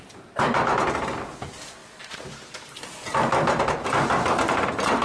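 Rattling and clattering of loose metal objects being handled. It starts suddenly about half a second in and fades, then comes back from about three seconds in as a quick run of clicks and rattles.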